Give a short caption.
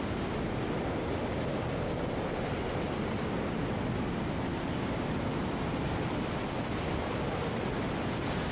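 Storm at sea.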